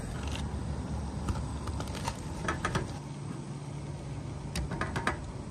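Light clicks and crinkles of a utensil working at a salmon fillet in an aluminium foil parcel, coming in small clusters about two and a half seconds in and again around four and a half seconds in, over a low steady background rumble.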